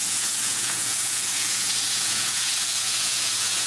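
Beef steak sizzling in hot olive oil in a frying pan, a steady hiss, just after being turned over with tongs onto its unseared side.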